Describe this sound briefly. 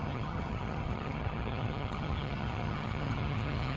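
Twin-engine jet airliner flying low overhead.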